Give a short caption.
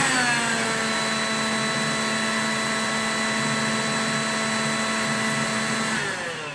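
Electrolux Rapido ZB6108 10.8 V cordless handheld vacuum running with a steady motor whine.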